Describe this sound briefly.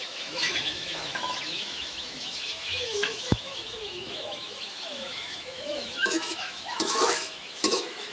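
Metal spoon scraping and knocking against a metal karai as water spinach is stirred and gathered, the greens sizzling faintly.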